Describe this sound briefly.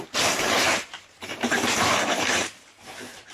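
Crumpled packing paper rustling and crinkling as it is pulled out of a cardboard box, in three bursts, the last one fainter.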